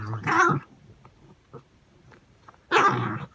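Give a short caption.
Shar-Pei dogs grunting and growling in short, irregular bursts.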